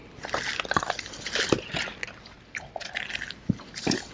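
Close-up wet chewing and biting as people eat bone-in chicken wings straight off their plates with their mouths, pulling meat from the bones: irregular smacks and clicks.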